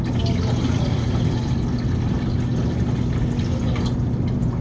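Photographic fixer being poured from a measuring cup into a film developing tank, a steady pour lasting about four and a half seconds. A short knock comes near the end.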